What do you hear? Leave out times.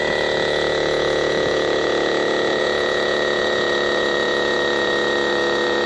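Sevylor 12V high-pressure electric air pump running steadily as it inflates a kayak tube, its pitch slowly falling as it slows under the rising pressure.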